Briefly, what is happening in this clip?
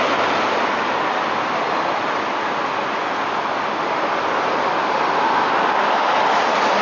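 Steady city road traffic.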